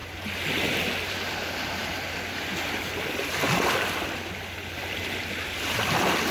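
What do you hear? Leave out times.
Small sea waves washing against shoreline rocks.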